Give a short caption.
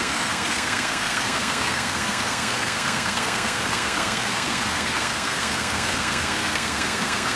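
Fountain water splashing steadily, spilling from the tiered bowl and from arcing jets into the basin.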